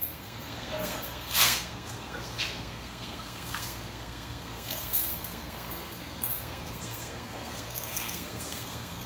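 Close-miked eating sounds: chewing and the soft handling of a large sandwich and its paper liner, with scattered small clicks and rustles, the sharpest about one and a half seconds in, over a steady low room hum.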